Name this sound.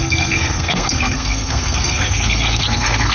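dog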